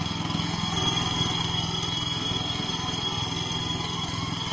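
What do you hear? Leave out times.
Location sound from fire-scene footage, cut together from several shots.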